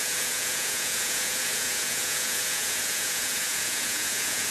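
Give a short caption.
Large circular saw blade of a bridge-type stone block cutting machine grinding through a stone block under a water spray: a steady loud hiss with a faint steady hum.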